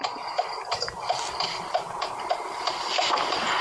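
Steady ticking, about three ticks a second, over a faint hum on an open call-in phone line while a caller is being connected.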